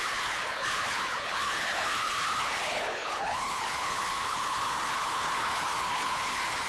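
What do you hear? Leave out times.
A kapa haka group of school children chanting and singing in unison, very loud, with held notes and a few brief breaks between phrases.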